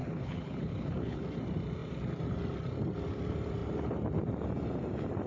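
Motorcycle riding along: its engine running steadily under a heavy rush of wind on the microphone.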